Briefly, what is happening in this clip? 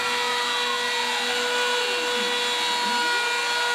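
Porter-Cable router motor on a CNC router running at full speed with a steady high whine.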